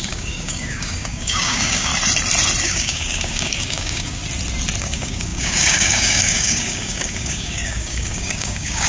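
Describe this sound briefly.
Fish-roe fritter batter (roe, gram flour and egg) frying in hot oil in a kadai: a steady sizzle that swells several times as more spoonfuls are dropped in, with light crackling.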